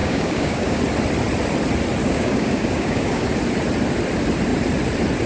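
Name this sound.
waterfall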